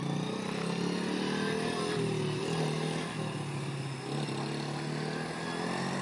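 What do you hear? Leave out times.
Small youth ATV engine running under throttle as the quad is ridden.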